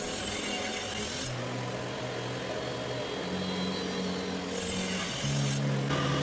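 Table saw running while an oak picture frame is pushed through it in a corner jig, the blade cutting spline slots across the mitred corners. The cutting noise swells briefly about a fraction of half a second in, again about four and a half seconds in and near the end.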